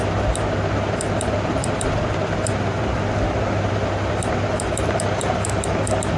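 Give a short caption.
Computer mouse buttons clicking irregularly, often several in quick succession, over a steady low hum.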